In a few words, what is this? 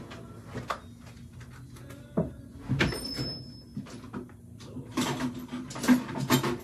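tools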